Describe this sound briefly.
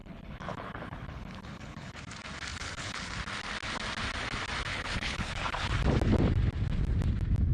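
Wind buffeting the microphone of a camera held outside a moving pickup truck.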